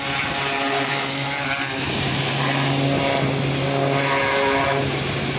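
Karcher commercial pressure washer blasting mud off an excavator's steel crawler tracks: a steady hiss of the water jet over a steady droning hum.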